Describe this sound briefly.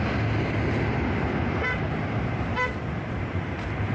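Steady road traffic passing on a busy city road.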